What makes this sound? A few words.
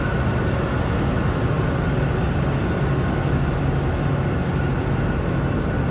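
diesel locomotive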